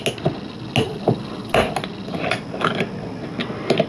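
Screw cap being twisted off a small glass energy-drink bottle, giving a string of sharp clicks and cracks as the tamper-evident seal ring breaks away, the loudest a little under two seconds in.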